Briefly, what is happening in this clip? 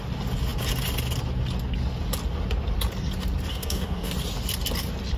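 Steady low rumble of a car cabin, with several bouts of crinkling and rustling from a wrapper being handled in the back seat.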